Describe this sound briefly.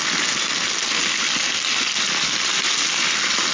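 Food frying in a hot pan: a steady sizzle with scattered small pops and crackles.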